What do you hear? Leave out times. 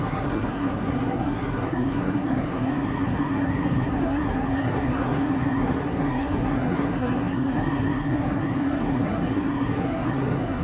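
Ikarus 280 articulated bus's diesel engine idling with a steady, even drone.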